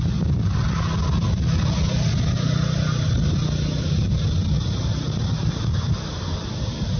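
A steady, loud low rumble with an even hiss above it, slightly brighter early on.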